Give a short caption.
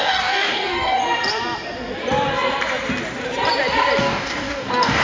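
A basketball being dribbled and bouncing on a gym's hard floor during play, the bounces echoing in a large hall.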